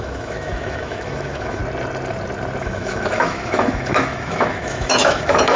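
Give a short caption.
Duck curry sizzling steadily in a pressure cooker pot on the stove.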